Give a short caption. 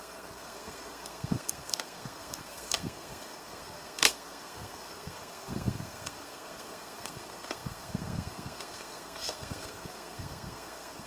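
Scattered clicks, taps and soft knocks of a mascara's packaging being opened by hand.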